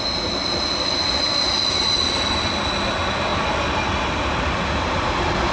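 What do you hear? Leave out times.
Class 231 Stadler FLIRT diesel multiple unit arriving into a station and running past along the platform.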